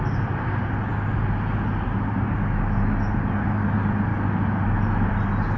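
Steady ambient hum and hiss from an outdoor nest-camera microphone, with a constant low electrical hum under it and no clear bird calls.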